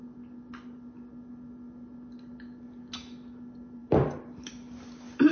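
Close-miked eating noises from someone eating fried chicken wings: one loud sudden sound about three and a half seconds in, then a short cluster of loud sounds near the end, over a faint steady hum.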